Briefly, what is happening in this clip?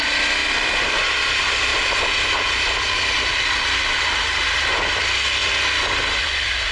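Motorcycle engine heard from on board, its revs rising and falling, over a steady low rumble.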